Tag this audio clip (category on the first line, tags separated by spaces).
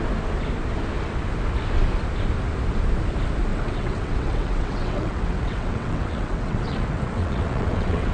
Soundscapes > Nature
Field-recording Beach water